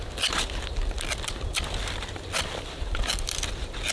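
A Citadel knife cutting into a fresh branch held in the hand: about a dozen short, irregular snicks as the blade bites and shaves the wood, the loudest about half a second in.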